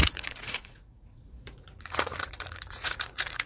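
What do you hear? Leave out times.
Plastic cello-pack wrapper of trading cards crinkling as it is opened and the stack of cards slid out.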